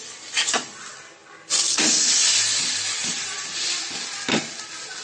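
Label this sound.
frying flatbread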